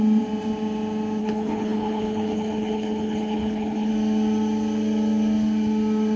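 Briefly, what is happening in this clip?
Laska Z-arm mixer's electric drive running with a steady pitched hum.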